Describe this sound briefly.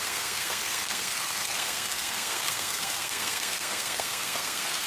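Steady rain falling on garden foliage: an even hiss, with a few sharper single drop hits now and then.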